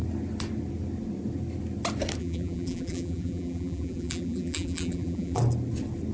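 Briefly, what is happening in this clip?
Steady low hum with a handful of soft clicks and taps from fingers handling a needle and thread while making needle lace.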